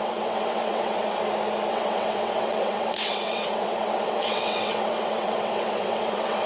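Wire-feed welder humming steadily with its cooling fan running, with two short bursts of arc welding on the steel rail about two and a half and four seconds in, the first opening with a sharp click.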